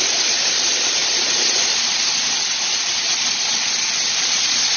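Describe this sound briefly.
Air-powered gravity-feed paint spray gun hissing as it sprays.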